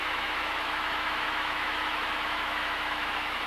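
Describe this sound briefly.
Cessna 172 cabin noise in flight: the piston engine and propeller running steadily with the rush of air, heard from inside the cockpit.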